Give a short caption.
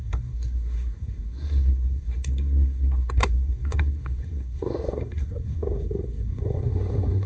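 Scattered small clicks and taps of repair tools and phone parts being handled during a smartphone teardown, over a steady low handling rumble.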